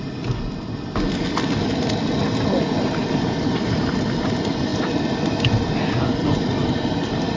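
A pot boiling and rumbling on a propane camp stove burner, getting louder about a second in, with a few light metal clinks.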